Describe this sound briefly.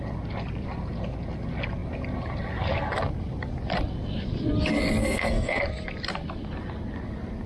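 Fishing reel being cranked to retrieve a topwater lure, its gears ticking steadily.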